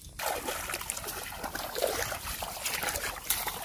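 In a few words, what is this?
water splashing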